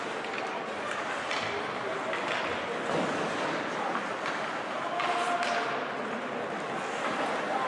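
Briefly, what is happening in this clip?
Ice-hockey arena ambience: indistinct chatter from players, benches and spectators, with scattered knocks of sticks and pucks.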